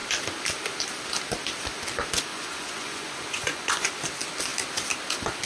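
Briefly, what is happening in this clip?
A deck of affirmation cards being shuffled and flicked through by hand.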